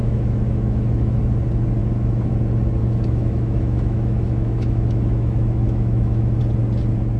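Steady drone of a full-size passenger van cruising at highway speed while towing a trailer, heard from inside the cabin: a low engine hum under road and tyre noise.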